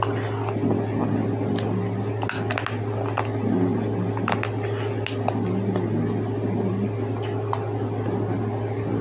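Small scattered clicks and light handling noise from the packaging being closed up by hand, over a steady low hum.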